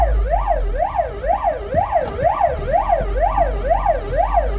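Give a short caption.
Ambulance siren sounding in a fast yelp.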